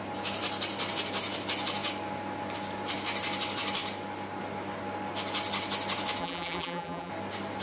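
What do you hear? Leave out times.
Lemon peel being zested on a small handheld grater.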